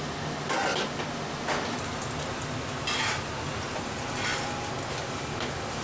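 Kitchen clatter of dishes and utensils: a loud clatter about half a second in, then a few lighter clinks and knocks, over a steady low hum.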